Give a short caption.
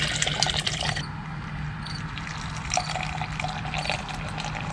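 Cowboy coffee poured from a stainless steel camp coffee pot into a mug: a thin, trickling pour.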